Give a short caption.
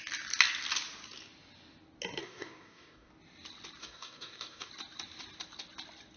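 Glass bottle and a glass jar of jerk paste handled on a kitchen counter.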